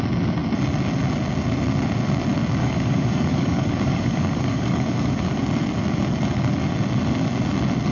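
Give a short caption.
Bunsen burner on its hot flame, air collar open, giving a steady low rushing sound under a porcelain crucible.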